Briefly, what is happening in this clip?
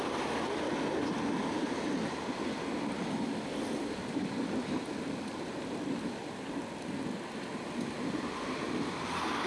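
Wind buffeting the microphone of a moving bicycle, a rough, uneven rumble mixed with tyre and road noise.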